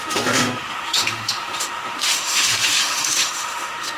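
Water poured from an aluminium pressure cooker into a steel kadhai of onion gravy, splashing and trickling in uneven spurts. There are a few light metal clicks.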